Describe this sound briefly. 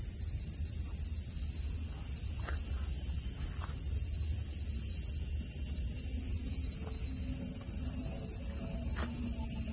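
A loud, steady chorus of summer cicadas, shrill and unbroken, over a low background hum. Scattered faint crunching clicks come from sika deer cropping and chewing lawn grass.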